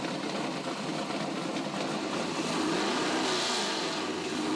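Freshly built 572-cubic-inch big block Chevy V8 running on the engine dyno just after its initial fire-up. Its pitch rises and falls as it is revved in the second half.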